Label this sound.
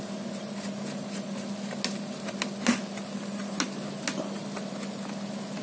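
screwdriver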